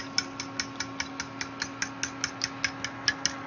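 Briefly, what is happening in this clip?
Asparagus frying in a pan over a steady hum.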